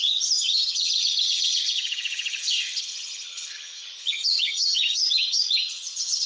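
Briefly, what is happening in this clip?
Forest ambience of high-pitched chirping.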